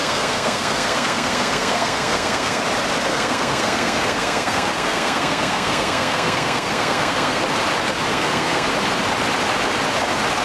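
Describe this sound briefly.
Mountain stream cascading in a small waterfall between boulders: a loud, steady, unbroken rush of water.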